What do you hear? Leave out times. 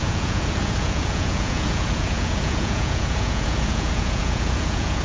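Oilfield drilling-mud solids-control equipment running: a loud, steady din of machinery and flowing mud with a constant low hum.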